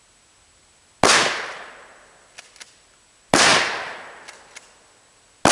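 Three 12-gauge shotgun shots about two seconds apart, each sharp crack trailing off in an echo of about a second, with a few faint clicks between the shots.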